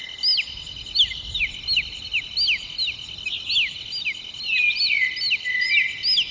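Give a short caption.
Nature recording of many birds chirping in short, quick downward-sliding calls over a steady insect drone of crickets.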